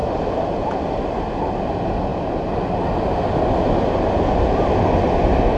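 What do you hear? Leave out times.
Ocean surf washing in and out over the beach as a steady rush, with wind rumbling on the microphone.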